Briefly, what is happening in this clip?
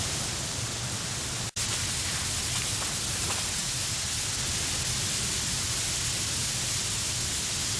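Tall waterfall: a loud, steady rush of falling water, heavy at the low end.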